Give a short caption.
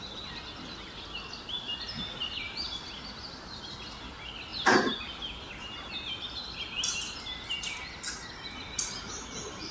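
Many small birds chirping and singing in the background.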